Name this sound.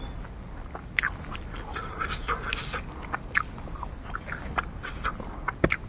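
chewing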